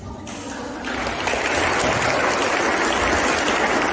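Audience applauding, quiet at first and then swelling about a second in to steady clapping.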